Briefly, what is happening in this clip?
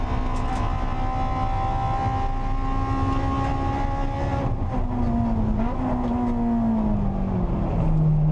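Honda S2000 race car's four-cylinder engine at high revs, heard from inside the cockpit.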